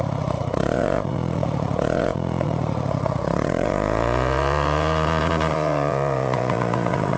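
Yamaha Fascino scooter's single-cylinder engine running through an aftermarket Akrapovic exhaust with the dB killer removed: three short throttle blips, then one long rev that rises and falls before it settles back to idle.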